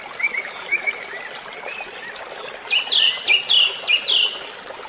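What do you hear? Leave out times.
Animal calls.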